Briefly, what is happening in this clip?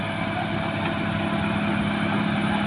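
Caterpillar D6R crawler bulldozer's diesel engine running steadily under load as it pushes soil with its blade, over the irregular clatter of its steel tracks.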